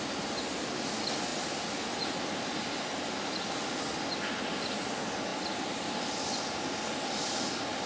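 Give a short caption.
Steady industrial din of a lake freighter unloading cargo at a dock.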